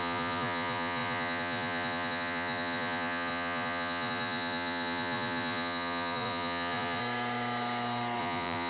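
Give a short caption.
Backpack mist blower's 82.4 cc two-stroke engine (KK-MDS-20L) running steadily at full speed, around 7000 rpm, with the rushing air blast from its spray pipe. The engine pitch holds constant throughout.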